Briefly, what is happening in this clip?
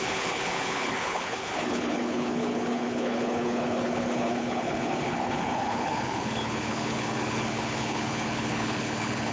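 Mori Seiki NT1000/SZM CNC turning and milling center running with a steady machine hum.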